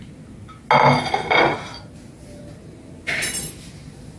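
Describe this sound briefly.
Ceramic plate and bowl clinking and knocking against each other.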